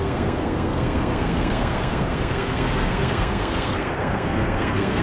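Loud, steady rush of whitewater pouring through a river rapid and falls, sounding duller about three and a half seconds in.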